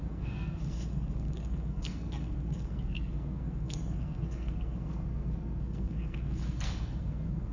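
Close-up eating sounds of spicy instant noodles: a person slurping and chewing, with scattered short wet smacks and sucks. A steady low hum runs underneath.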